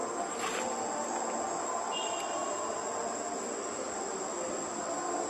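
Steady high-pitched drone of forest insects, with a short rustling burst about half a second in.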